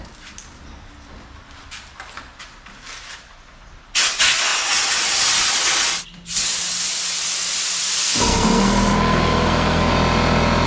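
A loud hissing spray starts suddenly about four seconds in, cuts out briefly, then starts again. About eight seconds in, a motor starts running beneath it with a steady hum.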